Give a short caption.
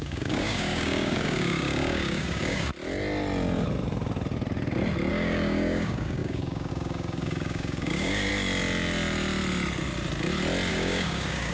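Dirt bike engine running under load, its pitch rising and falling as the throttle opens and closes.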